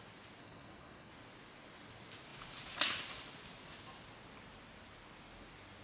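Woodland ambience with short, high-pitched chirps repeating every second or so, and one sharp, loud crack about three seconds in.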